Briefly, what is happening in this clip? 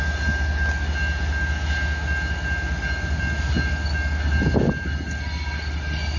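Diesel locomotive approaching and sounding its air horn.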